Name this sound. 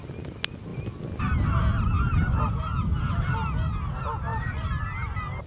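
geese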